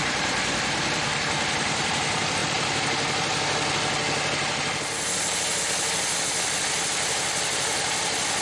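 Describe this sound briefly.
Log band sawmill running and sawing through a beam of rain-tree (trembesi) wood: a steady machine drone.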